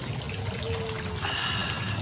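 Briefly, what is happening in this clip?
Running water trickling steadily.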